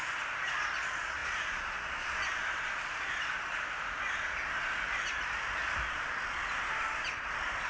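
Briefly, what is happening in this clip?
A large winter roost of hooded crows and rooks cawing all at once: a dense, unbroken chorus of overlapping calls from many birds.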